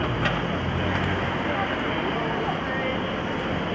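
Street ambience of indistinct voices talking over a low vehicle engine hum that fades about one and a half seconds in.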